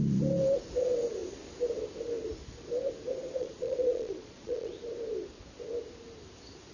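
A pigeon cooing: a run of short, low, downward-bending coos, about two or three a second, that stops about five and a half seconds in. The run opens with a louder, deeper sound lasting under a second.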